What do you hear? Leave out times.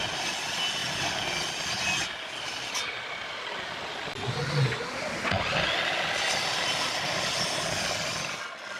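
Electric mitre saw running and cutting through wooden blocks, its motor whine dipping and recovering under load several times.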